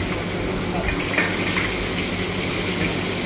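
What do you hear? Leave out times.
Shrimp cakes deep-frying in a wok of hot oil: a steady sizzle, with a few light clicks of metal tongs against the wok.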